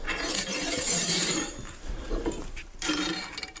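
Steel lock washer and nut scraping and clinking as they are slid onto a steel shaft: a scraping stretch in the first second and a half, then a few light clicks.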